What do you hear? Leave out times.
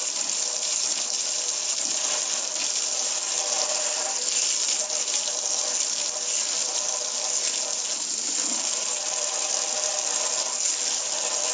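Steady jet of water from a hose spraying onto a metal gas grill, hissing and spattering on the grill and splashing as it pours off onto the concrete below.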